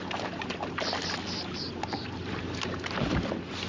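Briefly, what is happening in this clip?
A small bass splashing at the surface as it is reeled in and swung aboard a bass boat, with scattered splashes and knocks.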